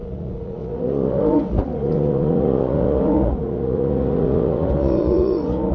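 Twin-turbocharged V6 of a Mercedes-AMG GLC43, heard from inside the cabin, accelerating hard. Its note climbs, then drops sharply three times, about one and a half, three and a half and five and a half seconds in, as the automatic gearbox upshifts.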